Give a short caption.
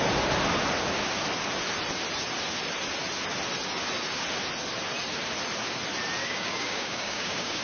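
A steady rushing roar like heavy rain.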